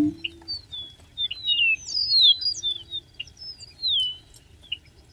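Male Attwater's prairie-chicken booming: a low hollow hoot that ends about half a second in, with fainter booms a little later. Over it, from about half a second in, a songbird sings a run of high sliding whistled notes.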